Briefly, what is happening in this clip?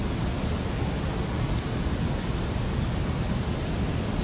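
Steady rushing outdoor noise with a low rumble.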